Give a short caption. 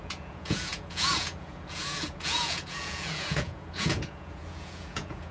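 Cordless drill-driver driving screws into plywood.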